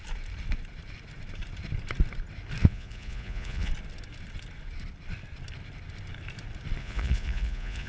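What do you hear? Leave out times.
Mountain bike descending a dry dirt and gravel trail, heard from a rider-mounted camera: a continuous low rumble of tyres over the ground, with frequent sharp knocks and rattles from the bike over bumps and rocks.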